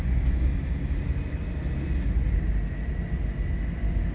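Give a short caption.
Bus running on the road, heard from inside the passenger saloon: a steady low rumble with a faint whine that rises and falls in pitch several times as it speeds up and slows.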